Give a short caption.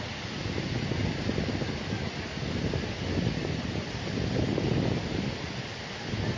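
Steady rush of flowing creek water and a nearby waterfall, with irregular low gusts of wind buffeting the microphone.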